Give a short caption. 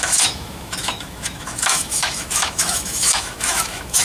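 Hand scraper scraping and clicking in short, irregular strokes between the wooden slats of a bench, clearing out leftover finish and debris after sanding.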